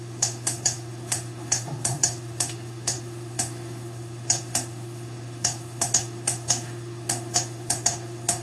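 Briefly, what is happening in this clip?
Computer mouse button clicking irregularly, often in quick pairs, as each pen stroke of a handwritten signature is drawn with the mouse. A faint steady low hum runs underneath.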